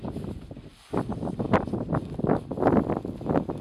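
Wind buffeting the microphone, with rustling in irregular bursts that get loud about a second in.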